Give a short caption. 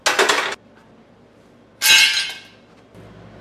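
Evolution sliding miter saw with a metal-cutting blade cutting through steel black pipe. Two sharp knocks come first.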